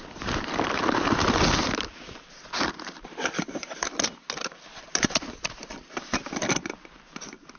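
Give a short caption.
Camping gear being pulled out of a backpack.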